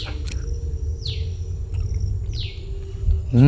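A bird's short call, falling in pitch, repeated three times about a second and a half apart. Near the end a man gives a loud drawn-out "mmm" of relish that rises and falls in pitch, savouring a mouthful of soan papdi.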